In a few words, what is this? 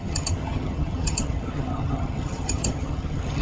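computer mouse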